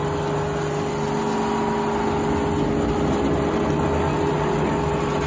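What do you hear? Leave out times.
Frick circular sawmill running empty, its large blade spinning freely with nothing in the cut, over the steady drone of the engine driving it. It is a warm-up run after the mill has sat unused for a while.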